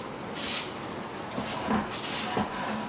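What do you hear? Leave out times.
Heavy thunderstorm downpour: a steady rain hiss.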